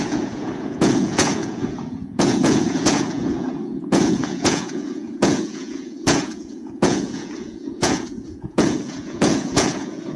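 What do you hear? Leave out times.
A 25-shot, 38 mm firework cake (Funke Colosso Triple-Gold) firing.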